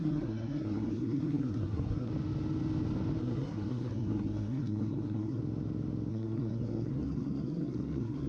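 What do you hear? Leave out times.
Yamaha motorcycle engine running at low speed in town traffic, throttle opening and closing as it pulls away from a crawl and picks up speed, heard from the rider's seat with some wind noise.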